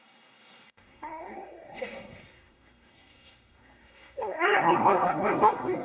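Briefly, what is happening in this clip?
A dog whining and yowling in drawn-out, wavering cries.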